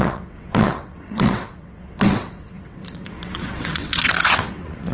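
Claw hammer striking a wooden mounting block on a wall, four sharp blows in just over two seconds. About four seconds in comes a crackling, tearing sound as the block breaks loose from the wall, where paint had stuck it.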